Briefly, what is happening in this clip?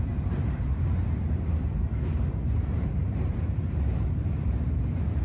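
Steady rumble of a train running across a steel truss bridge, heard from aboard, with wind buffeting the microphone.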